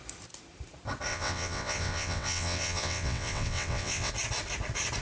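Coin scratching the latex coating off a scratch-off lottery ticket, a faint rasp of quick repeated strokes that starts about a second in.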